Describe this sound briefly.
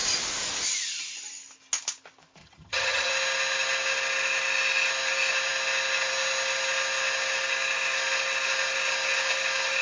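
Clicks and knocks of hydraulic hose couplings being fitted by hand.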